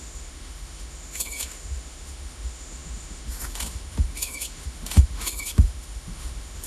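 A thin, high insect buzz breaks off and starts again. Scattered sharp clicks and a few dull low thumps come a little past the middle.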